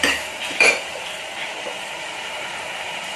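Steel ladle clinking and scraping against the pressure cooker pot as tomatoes and onions are stirred, with one sharp clink about half a second in. Beneath it the vegetables sizzle steadily in the oil.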